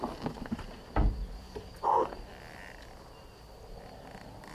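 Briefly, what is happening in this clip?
KTM SX 250 two-stroke motocross engine running and revving up and down as the bike is ridden, rising and falling in pitch.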